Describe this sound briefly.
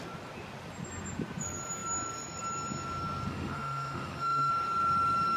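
Circus train passenger cars rolling slowly over a grade crossing.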